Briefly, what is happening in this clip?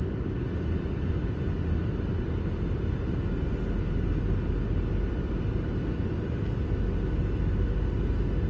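Airliner cabin noise: a steady, deep rush of engine and airflow, with faint steady whines above it.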